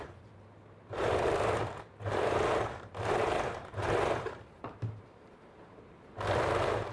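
Janome domestic electric sewing machine stitching fabric in six short runs of under a second each, stopping and starting as the fabric is guided, with a longer pause in the second half.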